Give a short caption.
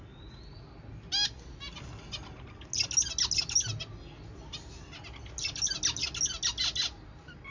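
Young budgerigars chattering and chirping.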